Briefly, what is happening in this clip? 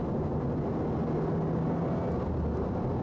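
2015 Subaru WRX's turbocharged flat-four engine heard from inside the cabin, pulling hard under full throttle with its pitch slowly climbing.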